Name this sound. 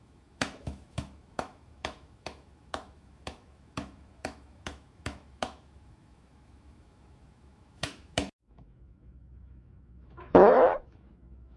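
cat paw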